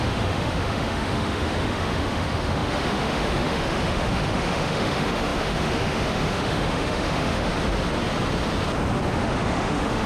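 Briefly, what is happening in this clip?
Steady, loud rush of a tall waterfall: an unbroken wash of falling water.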